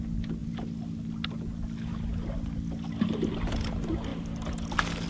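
Boat motor humming steadily over low wind and water noise, with a few faint clicks.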